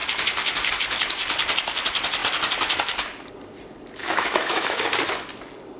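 Shaker bottle of protein powder and water being shaken hard, the liquid sloshing and slapping inside in quick even strokes, several a second, as the powder is mixed in. The shaking stops a little past halfway, starts again for about a second, and stops again shortly before the end.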